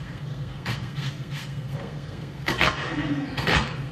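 Kitchen knife cutting an onion on a plastic cutting board: about half a dozen short, irregularly spaced knocks of the blade on the board, over a low steady hum.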